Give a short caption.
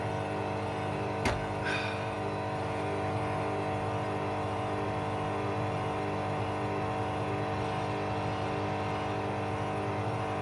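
Bush Rapid 15 front-loading washing machine running its 800 rpm final spin programme: a steady motor whine made up of several even tones over the drum's rushing noise.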